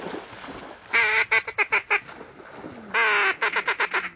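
Loud mallard hen quacking, twice: each bout is a long quack followed by a run of shorter quacks falling in pitch, the first about a second in and the second about three seconds in.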